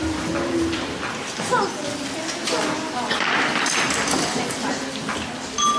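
Murmur of a crowd in a gymnasium between band pieces, with scattered voices, knocks and shuffling of chairs, stands and instruments. A short, louder rustle comes about halfway through, and a single held instrument note starts near the end.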